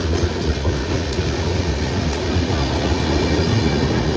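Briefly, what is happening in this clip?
Express train's passenger coaches rolling past at about 80 km/h: a steady, loud rumble of steel wheels on the rails with clickety-clack over the rail joints.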